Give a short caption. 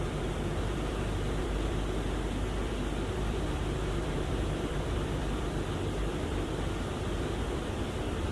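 Steady, even hiss with a faint low hum underneath, unchanging throughout, with no distinct events.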